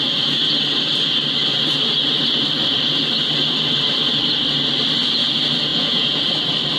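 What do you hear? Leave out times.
Freight train autorack cars rolling past, a steady low rumble under a continuous high-pitched screech from the wheels.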